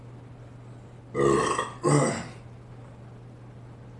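A man burping loudly twice in quick succession, about one and a half seconds in.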